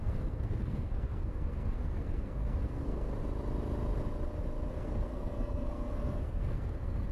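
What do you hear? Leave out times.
Honda Africa Twin motorcycle riding at road speed: wind rushing over the microphone with the parallel-twin engine running underneath.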